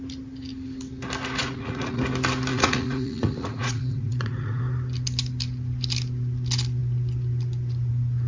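Small plastic Lego Technic pieces clicking and rattling as they are handled and pistons are pushed into an engine block, a scatter of light clicks over a steady low hum.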